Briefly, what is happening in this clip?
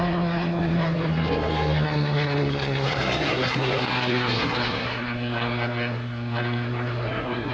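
Yakovlev Yak-3 fighter's liquid-cooled V12 piston engine and propeller in display passes.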